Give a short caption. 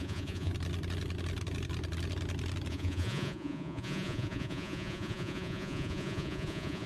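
Supercharged V8 with open zoomie headers on a rail hot rod idling steadily.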